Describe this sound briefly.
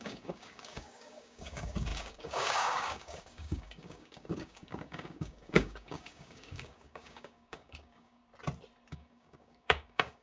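A large corrugated cardboard shipping box being handled: rustling, creasing and flapping cardboard with scattered knocks and clicks.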